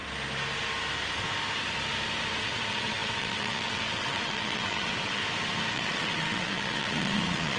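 Combine harvester's diesel engine running steadily, swelling briefly in loudness near the end.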